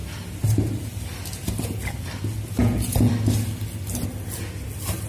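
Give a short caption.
Hands kneading oiled chapati-style dough in a stainless steel bowl: soft squishing with about half a dozen irregular dull knocks as the dough is pressed and pushed against the steel bowl.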